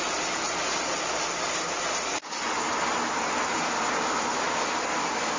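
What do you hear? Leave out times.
Tractor-powered maize thresher running steadily at full work, shelling corn cobs: a loud, continuous mechanical din.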